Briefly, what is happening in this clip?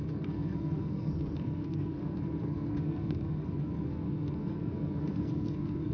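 Inside the cabin of an Airbus A320 rolling along the runway after landing: a steady rumble of the engines and the aircraft moving over the ground, with a faint steady whine.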